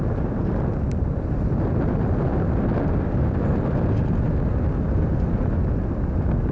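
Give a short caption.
Wind rushing over the microphone of a small keychain camera mounted on a Parkzone Radian electric glider in flight: a steady, even rush of noise, mostly low, with no clear motor whine.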